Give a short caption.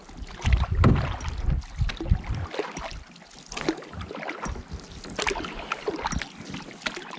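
Canoe paddling: the paddle blade dipping and pulling through the water with splashing and dripping, and irregular clicks and a few knocks.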